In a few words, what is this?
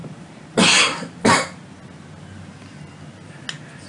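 cough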